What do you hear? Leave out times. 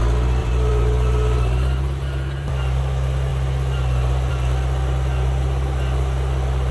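Diesel engine of a heavy construction machine running steadily, its pitch shifting slightly a few times.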